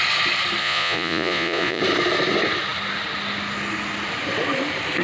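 Meat and chopped tomatoes sizzling in a metal pot over a gas-cylinder burner as the meat is browned, with a metal spoon stirring and scraping the pot about two seconds in.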